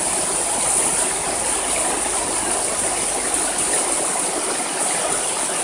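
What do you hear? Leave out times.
Shallow, rocky mountain river flowing steadily over stones, a continuous rush of running water.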